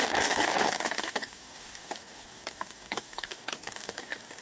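Close crinkling and rustling for about the first second and a half, then scattered faint clicks and ticks.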